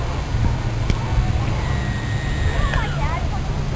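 Wind rumbling on the microphone, with faint distant voices or chirps. Past the middle a high steady whine holds for about a second, then falls in pitch and breaks up.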